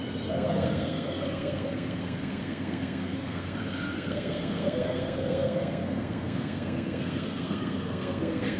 Soundscapes > Urban
Loud India (Baby don't cry)
bells, Hindu, Hinduism, Temple, Yoga